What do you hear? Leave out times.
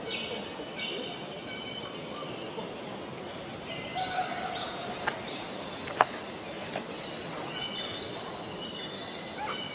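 Outdoor forest ambience: a steady high-pitched insect drone, with patches of bird chirps coming and going.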